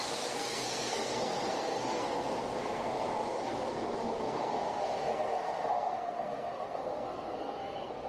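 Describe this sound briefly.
Taiwan High Speed Rail 700T electric train pulling out and accelerating past along the platform: a steady rush of wheels and air with a whine that slowly rises in pitch, and two louder hissing swells.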